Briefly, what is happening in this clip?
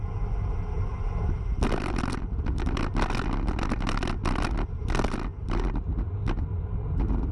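Wind rushing over a handlebar-mounted camera's microphone on a road bike descending at speed: a loud, steady low rumble with tyre noise on the asphalt, broken by frequent short knocks and crackles.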